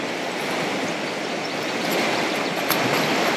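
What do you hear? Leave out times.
Steady, faint rush of flowing river water.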